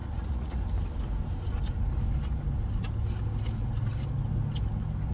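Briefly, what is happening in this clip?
Low steady rumble of a car idling, heard from inside the cabin.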